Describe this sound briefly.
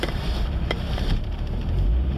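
Suzuki Vitara 4x4 crawling over rutted mud, heard from inside the cab: a steady low engine rumble that rises and falls with the throttle, with frequent irregular knocks and rattles from the vehicle being jolted.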